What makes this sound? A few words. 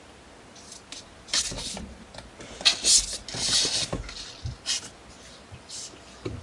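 rustling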